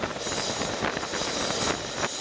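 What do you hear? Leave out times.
Train of coaches behind steam locomotive 61994 rolling round a tight curve, the wheel flanges squealing in high-pitched squeals that come and go, strongest through the latter two-thirds, over the steady rumble and clatter of the wheels on the rails.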